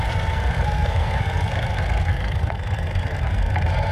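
Steady low rumble of wind on a bike-mounted camera's microphone while riding, with road-bike tyres rolling on asphalt and one sharp click about two and a half seconds in.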